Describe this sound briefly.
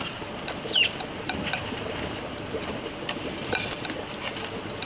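Eurasian tree sparrows pecking seed from a plate: irregular light taps and clicks, with short high bird chirps scattered through.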